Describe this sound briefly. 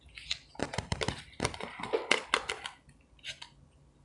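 Tarot cards being handled and laid down on a table.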